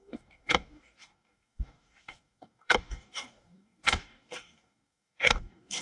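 A string of sharp, irregular snaps and clicks as a branch is cut off a soursop tree with a pruning tool. Some snaps come in pairs about half a second apart.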